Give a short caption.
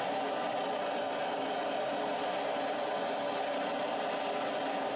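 A backyard melting furnace's burner running steadily, a continuous loud rush of flame and air that does not change.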